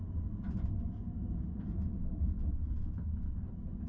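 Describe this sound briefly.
Tram pulling away and running along its track.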